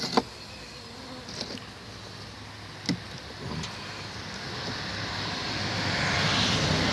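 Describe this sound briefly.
A few sharp wooden knocks as a metal hive tool pries and pushes beehive frames together.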